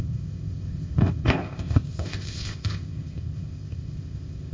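Light handling noises: rustling of tissue paper and small plastic bags with a few clicks and a sharp tap about two seconds in, as doll clothes and bagged accessories are moved about on a table. A steady low room hum runs underneath.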